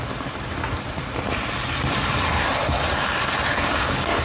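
Spinach, meat and crab légume sizzling in a pan, the sizzle swelling in the middle. One sharp knock comes near the end.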